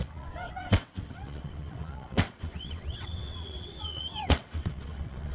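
Aerial fireworks going off: five sharp bangs of shells bursting, spaced irregularly over about five seconds, above a steady low rumble. A high steady whistle holds for about a second and a half and is cut off by the last bang.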